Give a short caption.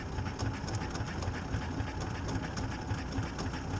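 Small race car's engine idling with a steady fast rattle while the car rolls slowly at low speed.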